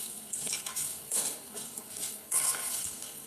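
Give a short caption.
A spatula stirring and scraping diced apples around a stainless steel saucepan, with a few sharp knocks against the pan.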